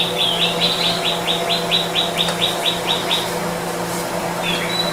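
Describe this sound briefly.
A songbird singing.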